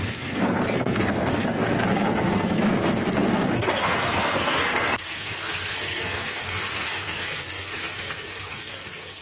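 Heavy chain rattling over a wooden hatch edge into a boat's hold: a long, loud clatter. About halfway through it cuts off suddenly into a lower, noisy rumble that slowly fades.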